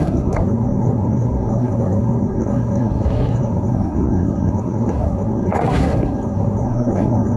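Steady low rushing background noise at a riverbank, with one short, sharp sound about five and a half seconds in.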